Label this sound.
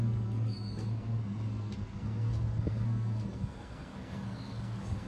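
car engine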